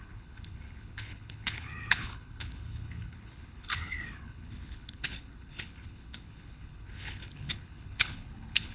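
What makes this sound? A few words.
cat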